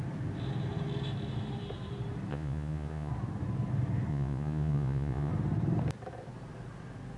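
Low, steady mechanical rumble like a running engine, growing slowly louder and then cutting off suddenly about five and a half seconds in, with a few faint ticks.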